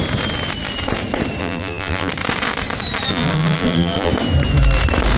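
Fireworks going off at close range: ground fountains spraying and shots firing, with dense crackling and sharp pops. Two long whistles slide slowly down in pitch, one at the start and one about three seconds in, and a low rumble comes in near the end.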